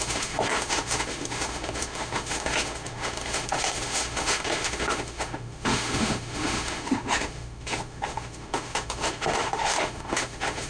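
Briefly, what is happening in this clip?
Foil trading-card pack wrappers crinkling and rustling as the packs are handled, with irregular sharp crackles and light taps.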